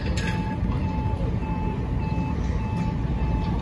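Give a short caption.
Nagano Electric Railway electric train standing at the platform with a steady hum over low rumble.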